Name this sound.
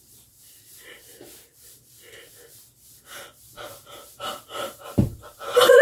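woman's voice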